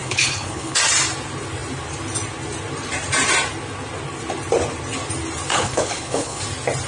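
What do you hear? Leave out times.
A wooden spatula stirring and scraping chopped tomatoes and spices in a nonstick pan.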